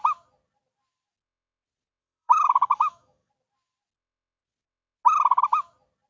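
Zebra dove (perkutut) cooing: three short calls about 2.7 seconds apart, the first right at the start, each a quick run of six or seven rolling coo notes. It is a lure call for drawing in wild zebra doves.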